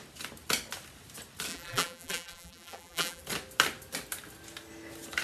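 Tarot cards being handled: soft, irregular clicks and flicks of cards, about one or two a second.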